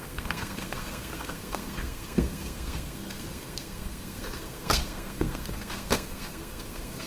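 Paper and cardboard parcel packaging being handled and unwrapped by hand: scattered crinkles and rustles, with two sharper snaps about four and a half and six seconds in, over a low steady hum.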